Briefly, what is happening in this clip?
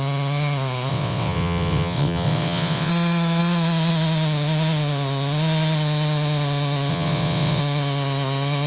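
Husqvarna chainsaw running at high revs, cutting through a large log.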